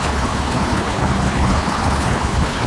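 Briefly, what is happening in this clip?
Steady outdoor background noise: a low rumble with a hiss over it.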